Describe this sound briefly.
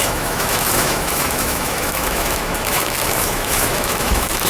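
Clear plastic packaging on stacks of table mats crinkling and rustling as the packs are lifted and turned over.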